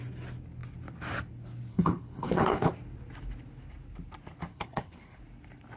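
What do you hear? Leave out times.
Small kraft-cardboard boxes being handled and slid open, with irregular scrapes, rubs and light taps of cardboard.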